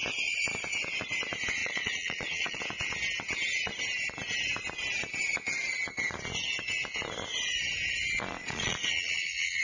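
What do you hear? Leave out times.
Dense fireworks barrage: many whistling fireworks sounding together, each pitch sliding downward, over a continuous crackle of bursts and bangs.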